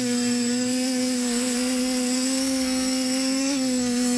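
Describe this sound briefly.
TBS Discovery Pro quadcopter's electric motors and propellers humming steadily, heard from its onboard camera.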